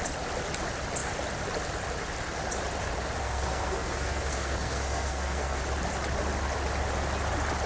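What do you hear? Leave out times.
Creek water running steadily, a faint, even rush.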